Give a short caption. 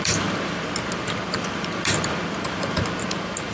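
Computer keyboard keys being pressed one at a time: a handful of separate clicks with pauses between them, over a faint steady hiss.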